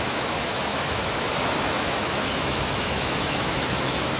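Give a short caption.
Floodwater flowing, a steady even rushing hiss.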